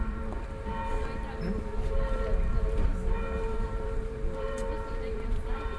Brussels, Bells Rue Vanderkindere
Les cloches Rue Vanderkindere/
By JM Charcot.
Uccle, Belgium